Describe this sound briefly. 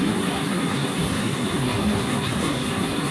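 C6151 horizontal lathe running, its chuck spinning a large metal disc while a turning tool in the four-way tool post faces it: a steady mechanical running noise with no breaks.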